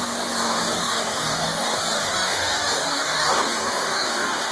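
Jeep Willys CJ5 engine running hard as it drives through mud, with its pitch falling in steps about two seconds in, over the splash and spray of the tyres churning mud.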